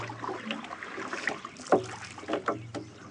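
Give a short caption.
A canoe being paddled on calm water: quiet paddle strokes.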